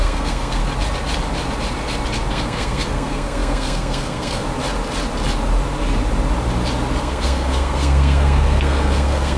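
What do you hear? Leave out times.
Toothbrush scrubbing isopropanol over the freshly soldered pins of a QFP chip on a circuit board, a quick run of short brushing strokes. The board is being cleaned after soldering.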